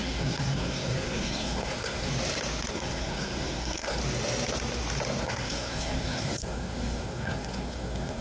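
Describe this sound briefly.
Toy RC garbage truck being worked: irregular light plastic clicks and ticks over a faint steady hiss.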